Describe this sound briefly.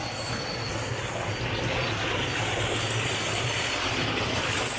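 A few faint bird chirps.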